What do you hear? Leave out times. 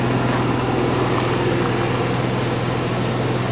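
An engine idling steadily, a constant low hum.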